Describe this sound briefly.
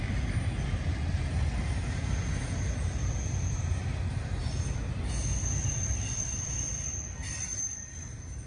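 Loaded freight-train well cars rolling past close by, their steel wheels giving a steady low rumble on the rails.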